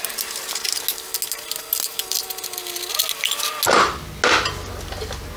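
Light clicks and ticks from the screws and side cover of a Janus Halcyon 250 motorcycle being handled and taken off, then two louder scuffs about three and a half seconds in as a hand reaches in behind the cover toward the air filter.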